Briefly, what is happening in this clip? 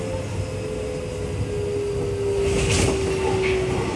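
Keio 8000-series train's Hitachi GTO-VVVF inverter whine gliding steadily down in pitch as the train slows, over the rumble of wheels on rail, heard inside the passenger car.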